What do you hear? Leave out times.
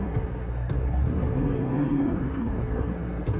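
JCB 3CX backhoe loader's diesel engine heard from the cab, working under load.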